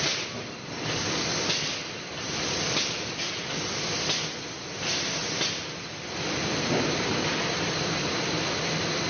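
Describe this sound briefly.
Packaging-line machinery running steadily: conveyors and an ABB delta robot case-packing frozen product.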